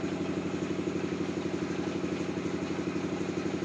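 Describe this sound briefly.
The sawmill's engine running steadily.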